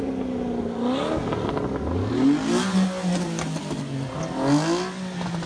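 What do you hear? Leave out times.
A sports car's engine is revved again and again.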